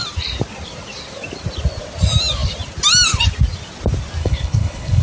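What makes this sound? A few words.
lapwing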